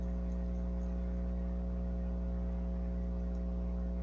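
Steady low electrical hum with several steady higher tones above it, unchanging throughout, with no other distinct sound.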